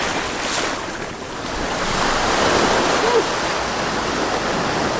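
Ocean surf washing up and draining back over the sand in the shore break, swelling and easing.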